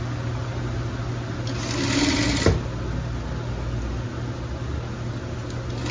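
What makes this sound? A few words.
sewing machine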